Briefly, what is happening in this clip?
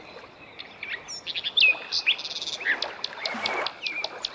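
Birdsong: several birds chirping and singing in quick trills and rapid repeated notes, with a few brief rushing swishes.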